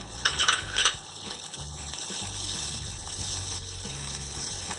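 Green chillies and ginger sizzling in hot ghee in a kadai, with a few scrapes of a metal spatula against the pan about half a second in as they are stirred.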